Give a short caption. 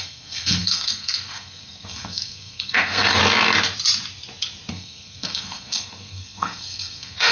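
Hands pressing, smoothing and pulling a sheet of puff pastry on a stone countertop: soft rubbing and scraping noises in two longer stretches.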